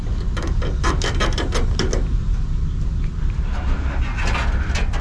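Gloved hands handling a thin copper freezestat capillary tube against a fan coil's finned coil: runs of small clicks and rustles, over a steady low rumble.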